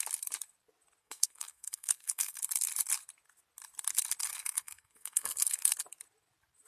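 Plastic instant-noodle packaging crinkling and tearing in four bursts of crackly handling.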